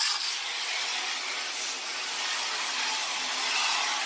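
Hose nozzle spraying a jet of water against an aluminum pontoon hull: a steady hiss of spray that stops for a moment right at the start, then runs on evenly. The spray is rinsing cleaner off the hull.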